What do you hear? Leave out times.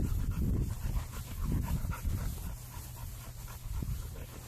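American bulldog panting, in uneven rhythmic puffs over a low, uneven rumble.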